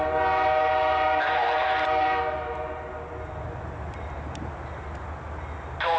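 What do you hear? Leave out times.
Air horn of an approaching GE C44-9W diesel freight locomotive sounding four blasts.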